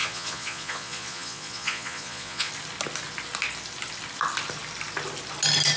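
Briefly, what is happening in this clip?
Sliced brinjal frying in hot oil in a pan, the oil crackling with many small irregular pops.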